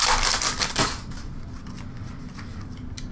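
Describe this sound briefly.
Hockey card packs and their box packaging being torn open by hand: irregular crinkling and tearing of wrappers, with cards and cardboard rustling as they are handled.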